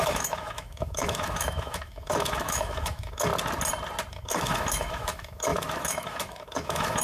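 Recoil starter of a Parsun 4 four-stroke outboard pulled about once a second, seven times, each pull spinning the engine over without it firing. The engine is being cranked for a wet compression test, with oil in the cylinder and a compression gauge in place of the spark plug.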